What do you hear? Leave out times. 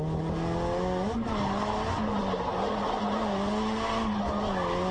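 Drift car's engine held high in the rev range, its pitch swinging up and down again and again as the throttle is worked through the slides, with tyres squealing, heard from inside the cabin.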